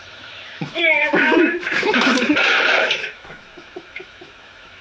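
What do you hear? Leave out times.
A burst of voice and laughter.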